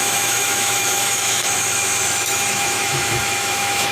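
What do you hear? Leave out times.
Electric welding arc hissing steadily on sheet steel.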